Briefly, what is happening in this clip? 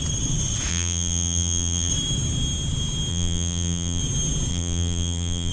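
Steady high-pitched drone of forest insects such as crickets, several pitches sounding at once over a low rumble.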